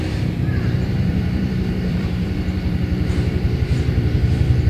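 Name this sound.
engine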